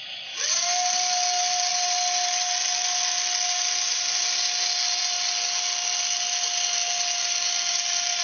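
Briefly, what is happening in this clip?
Small electric motors of a Carson Linde H40D RC forklift. It starts with a few light mechanical clicks and whirs.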